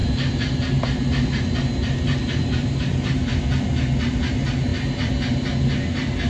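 Steam-locomotive chuffing played by an N scale Kato Southern Pacific GS-4's DCC sound decoder, an even, quick beat of chuffs over a steady low hum.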